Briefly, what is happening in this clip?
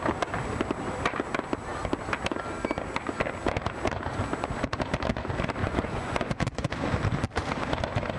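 Fireworks display: a dense, continuous barrage of shell bursts and crackling, many bangs following one another with no pause.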